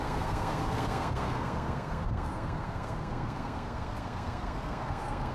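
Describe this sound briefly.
Street traffic on a rain-wet city street: steady tyre and engine noise from passing cars.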